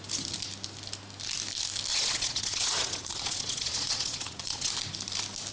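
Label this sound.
foil wrapper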